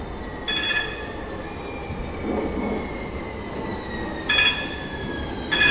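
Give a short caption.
A Siemens S200 (LRV4) light-rail train pulling into an underground station. A falling electric whine sounds as it slows, with five short, shrill wheel squeals spread through its arrival, echoing off the platform walls. A steady hum sets in as it comes to a stop.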